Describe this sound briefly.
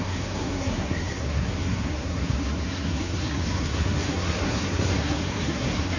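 Norfolk Southern freight train of loaded garbage cars rolling past close by: a steady rumble and rattle of steel wheels on rail.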